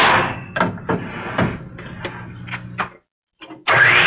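A wooden board knocked and slid into place on a Ryobi BT3000 table saw: a sharp knock, then several lighter taps and clicks. About four seconds in the saw is switched on, and its motor whines up to speed in a rising whine and settles into a steady run.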